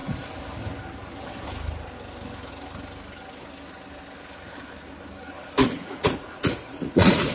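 Fly ash brick plant machinery and a tractor front loader running with a steady mechanical hum. In the last two seconds a quick run of about five or six sharp, loud knocks or clatters stands out above it.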